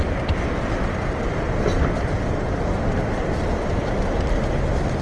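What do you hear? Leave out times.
Wind rushing over an action camera's microphone while cycling along a road, with steady road and traffic noise.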